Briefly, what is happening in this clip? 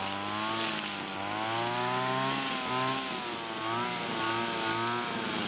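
Engine-powered brush cutter running while cutting grass.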